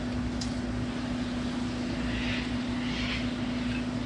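Metal tongs clicking a few times against a plate as food is served, over a steady low hum.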